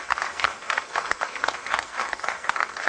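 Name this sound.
applause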